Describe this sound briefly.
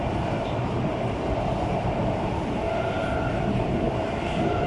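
SMRT C751B metro train heard from inside the car, braking into a station: a steady rumble of wheels on track with motor whine that builds and slides slightly down in pitch as the train slows.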